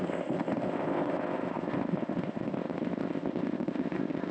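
Fireworks barrage: a dense run of rapid crackling bursts over a steady rumble.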